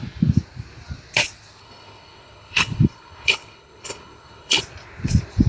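Hand hoe chopping into garden soil: several sharp strikes at uneven intervals, with duller thuds of earth between them.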